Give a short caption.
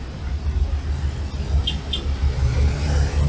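Street traffic: a motor vehicle's engine rumbling nearby.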